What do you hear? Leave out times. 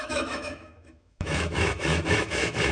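Hardwood being cut with hand saws.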